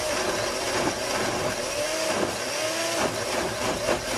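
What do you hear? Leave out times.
Hamilton Beach personal blender running steadily, pureeing soaked raisins and cherries in sorrel juice. The motor's pitch dips and rises as the fruit churns.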